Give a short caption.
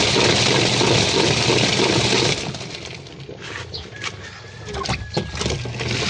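Labamatic washing machine's motor driving the wash pulsator through the belt and gearbox, churning soapy water loudly.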